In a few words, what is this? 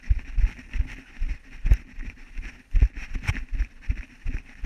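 footsteps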